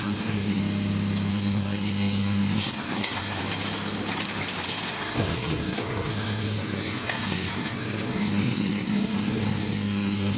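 Diesel crawler excavator running steadily while steel cracks and gives way, then a loud crash about five seconds in as a steel silo and its leg frame hit the ground, with rattling debris after. The excavator engine runs on strongly near the end.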